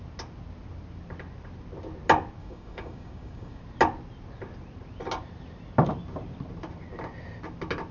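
Irregular sharp clicks and ticks, about a dozen, the loudest about two seconds in: the tailgate weatherstrip and its plastic clips knocking and snapping against the metal glass channel as fingers work the strip along it.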